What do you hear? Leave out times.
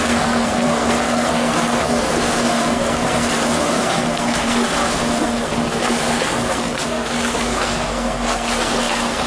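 Distant personal watercraft towing a water skier.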